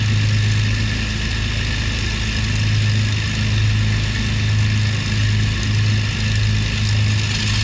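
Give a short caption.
Avro Lancaster's Merlin V-12 engines on a ground run: a steady low throb of an engine already idling.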